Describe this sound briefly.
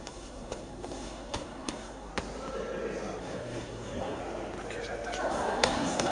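Scattered footsteps and knocks on a hard floor over the murmur of many people talking in a large, echoing hall.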